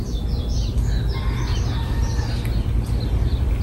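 Birds chirping faintly, a quick run of short falling chirps in the first couple of seconds, over a low steady rumble.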